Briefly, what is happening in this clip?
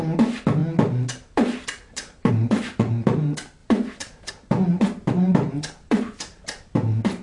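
A beatboxer performing a steady beat of kick, snare and hi-hat mouth sounds while humming through his nose at the same time, the hum stepping between pitches like a tune and filling the gaps between the drum hits.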